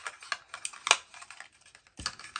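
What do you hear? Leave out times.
A wax seal stamp and its small box being handled and packed up: a string of sharp clicks and taps with light rustling.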